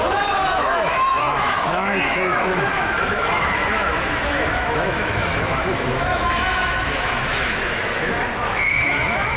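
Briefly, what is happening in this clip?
Indoor ice rink during a youth hockey game: a steady background of overlapping voices, no words clear, with scattered sharp knocks of sticks and puck on the ice and boards.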